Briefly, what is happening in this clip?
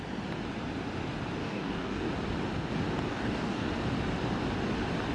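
Steady rushing of the Suuçtu Waterfall, a tall falls and its cascades running high with melted snow water.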